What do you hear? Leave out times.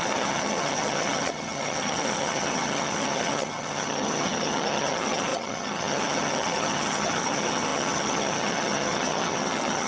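Freightliner M2 114SD truck's diesel engine running steadily with a whine from the crane's hydraulic system as an outrigger leg is lowered.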